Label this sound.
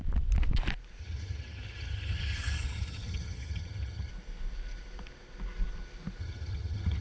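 skis on snow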